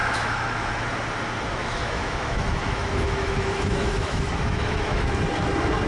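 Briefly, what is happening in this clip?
Kintetsu 1021 series train heard from on board while accelerating: the Hitachi GTO VVVF inverter and traction motors give a whine whose pitch climbs steadily.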